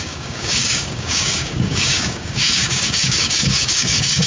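Cloth rubbing surface wax onto a chalk-painted wooden rolling pin: faint, repeated back-and-forth wiping strokes, coming closer together in the second half.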